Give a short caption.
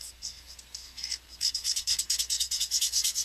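Marker nib rubbing on paper as an area is coloured in with quick back-and-forth strokes.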